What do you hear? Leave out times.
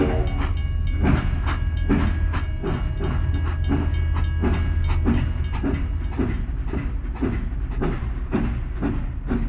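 Steam train whistle sounding a chord in three blasts.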